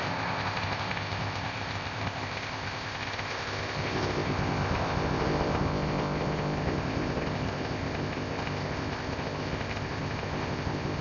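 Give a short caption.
Tarot 680 Pro hexacopter's electric motors and propellers running in flight, a steady pitched hum.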